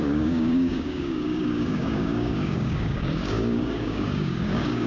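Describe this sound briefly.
Husqvarna FC 250 dirt bike's four-stroke single-cylinder engine, revving up and falling back over and over as it is ridden around a tight dirt track.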